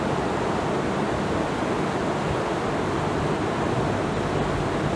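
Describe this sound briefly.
Water rushing and churning steadily through a concrete dam fish ladder.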